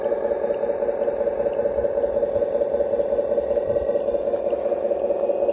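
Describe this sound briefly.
Scale radio-controlled hydraulic dump truck running with a steady mid-pitched mechanical whine and a faint, thin high whistle.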